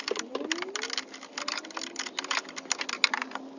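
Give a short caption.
Quick runs of light plastic clicks and taps as hands work the bulb holder and wiring in behind a car's tail light cluster. There are two busy bursts of clicking with a quieter pause between them.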